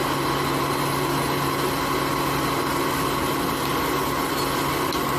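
A steady machine hum with a fixed low drone and a faint higher tone, like a fan running, with a faint click or two.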